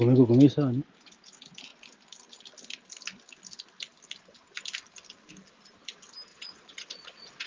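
A thin stream of water falling from a spout in a stone wall, splashing and pattering irregularly onto the stone basin below.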